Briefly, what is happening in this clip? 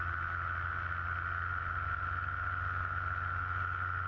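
Paramotor engine and propeller running steadily in flight, heard from right beside the pilot's head: a low drone with a strong high whine on top.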